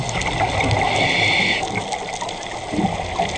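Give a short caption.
Scuba diver breathing through a regulator underwater.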